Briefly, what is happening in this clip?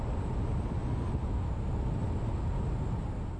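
Vehicle driving at highway speed: a steady low rumble of tyre, road and engine noise heard from inside, with a faint steady whine.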